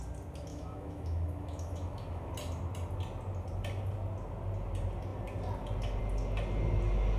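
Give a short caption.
Vermicelli-coated cutlets deep-frying in hot oil in an aluminium kadai, with scattered crackles and the light knock of a metal spoon ladling oil over them.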